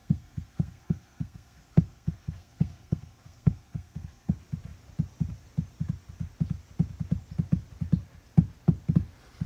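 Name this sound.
thumps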